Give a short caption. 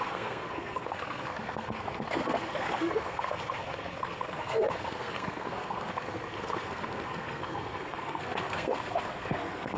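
Shallow creek water trickling and gurgling, broken by a dozen or so sudden splashes as a dog paws and stamps at the water.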